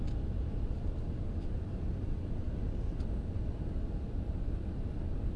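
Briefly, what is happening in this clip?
Cabin noise inside an Airbus A340-300 on final approach: a steady low rumble of the CFM56 engines and airflow over the fuselage.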